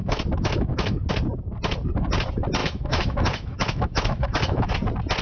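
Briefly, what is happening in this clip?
A DIY Mac-style 9mm upper firing single shots in a steady string.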